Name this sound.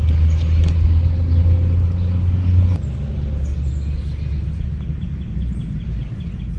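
hum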